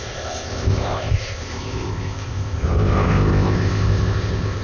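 A motor vehicle engine passing close by, swelling about a second in and then louder from about three seconds in, with a steady low hum that fades slightly toward the end.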